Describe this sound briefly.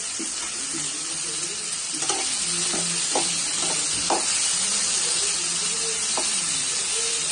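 Sliced onions sizzling as they fry in a metal pan, stirred with a spatula that knocks and scrapes against the pan in short sharp clicks now and then over a steady hiss.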